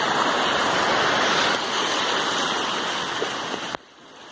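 Loud, close wash of shallow beach surf foaming in around the waders, dropping suddenly to a softer hiss about four seconds in.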